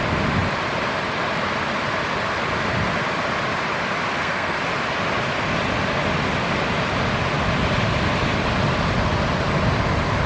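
Steady roar of breaking ocean surf with wind on the microphone, growing a little louder in the second half.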